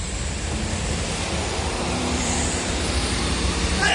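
Steady low hum with an even hiss: a small car idling, heard around its cabin.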